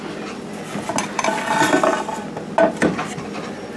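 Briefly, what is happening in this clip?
The open metal chassis of a Yaesu FRG-7 shortwave receiver being turned over on a counter: several sharp metallic knocks and a scrape.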